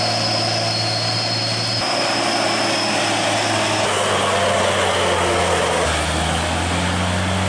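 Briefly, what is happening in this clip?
Heavy diesel truck engines labouring slowly up a steep hairpin climb, in a string of short clips.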